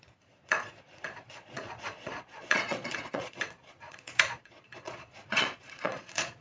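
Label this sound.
knife on plate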